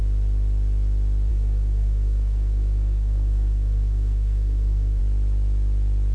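Steady low electrical hum with a stack of even overtones, mains hum in the recording, unchanging throughout.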